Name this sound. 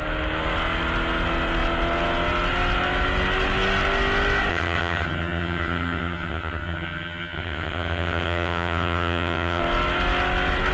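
race truck engine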